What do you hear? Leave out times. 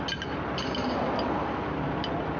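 Hydraulic bottle jack being pumped by hand with a long handle, giving repeated short metallic clicks. Under it runs the steady hum of a truck engine idling.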